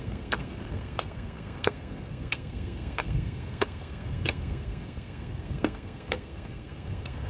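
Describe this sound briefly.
Heavy rain falling steadily with a deep rumble.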